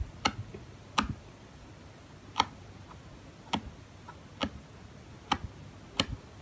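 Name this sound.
cardstock paper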